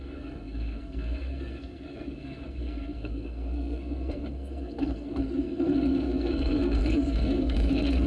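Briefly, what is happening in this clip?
Railroad speeder (track motorcar) pulling away from a stop and running along the rails.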